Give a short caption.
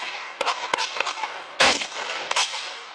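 AR-15 rifle shots fired outdoors from a prone barricade position, each crack trailing off in a long echo.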